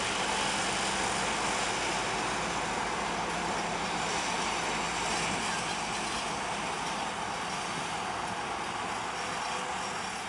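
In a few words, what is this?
diesel locomotive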